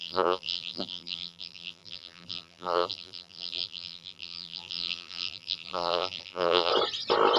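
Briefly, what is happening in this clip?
A large brood of native country-chicken chicks peeping continuously in a dense high chorus.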